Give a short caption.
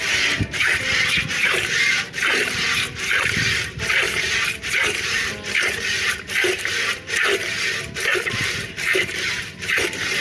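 A cow being milked by hand.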